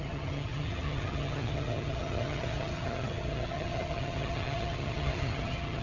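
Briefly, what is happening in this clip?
Fuso Fighter dump truck's diesel engine running under way, heard from inside the cab: a steady low rumble with road noise, and a faint whine that rises in pitch a few times.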